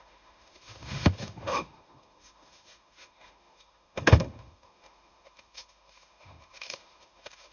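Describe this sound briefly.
Kitchen knife chopping vegetables on a plastic cutting board: irregular knocks and light clatter, with a few sharp strikes of the blade on the board.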